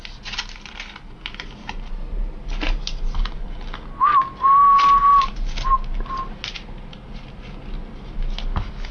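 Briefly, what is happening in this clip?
Trading cards and plastic card sleeves being handled, making light clicks and rustles throughout.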